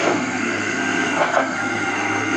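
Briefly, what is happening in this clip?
Hitachi Zaxis 330 hydraulic excavator working: its freshly overhauled diesel engine and hydraulic pump run steadily under load while the boom and bucket move. A few short knocks from the bucket striking rock.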